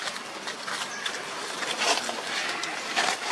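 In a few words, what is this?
leaves rustling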